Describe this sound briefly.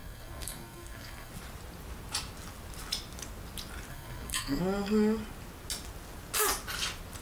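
Close-up eating of corn on the cob: scattered sharp, wet mouth clicks and smacks from chewing.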